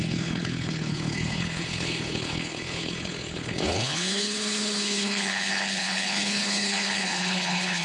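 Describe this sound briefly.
Two-stroke chainsaw cutting into a tree trunk, its engine pitch dipping again and again as the chain bogs down in the wood.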